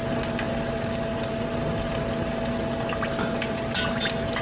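Battered corn dogs deep-frying in hot oil, about 350 degrees, in a stainless pot: a steady bubbling sizzle with faint scattered crackles.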